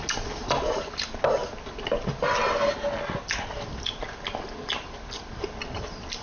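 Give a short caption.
Close-miked slurping of ramen noodles and broth off a wooden spoon, with wet chewing and mouth clicks throughout.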